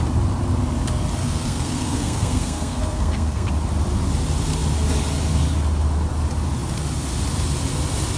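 Brisket and chicken sizzling on a grill over a wood fire: a steady hiss with a few faint pops, over a low rumble.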